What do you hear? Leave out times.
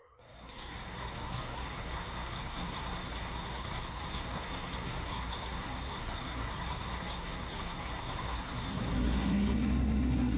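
Toy model train running on plastic track: a rapid, even clatter of its wheels over the track.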